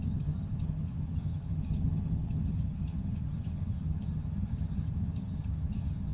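Steady low rumble of a car cruising at highway speed, heard from inside the cabin: tyre and engine noise.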